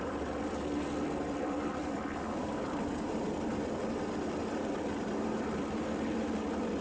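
Police Bo 105 helicopter hovering low: a steady, loud rush of twin-turbine and rotor noise with a steady low hum underneath.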